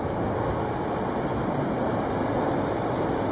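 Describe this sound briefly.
NS double-deck electric train running past on a far track: a steady rumble of wheels on rails.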